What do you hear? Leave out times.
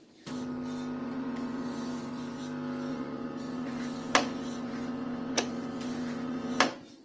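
A steady buzzing hum from the record player's speaker.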